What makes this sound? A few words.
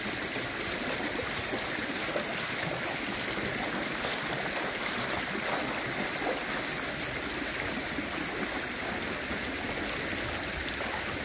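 stream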